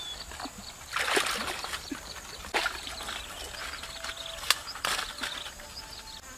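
Water splashing and large lotus leaves rustling as someone wades through a lotus pond, in several short bursts with sharp snaps, the biggest about a second in.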